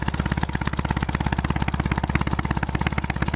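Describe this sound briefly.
Yamaha XS650 bobber's 650 cc parallel-twin engine running just after being kick-started.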